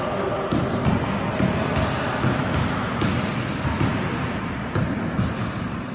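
A basketball bouncing on a hard indoor court floor, with repeated thuds at an uneven pace. From about halfway in, high thin sneaker squeaks on the court join it.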